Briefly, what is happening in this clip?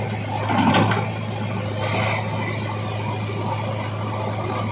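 JCB 3DX backhoe loader's diesel engine running with a steady hum while the backhoe bucket digs into clods of dried pond mud, giving several sudden thuds and scrapes.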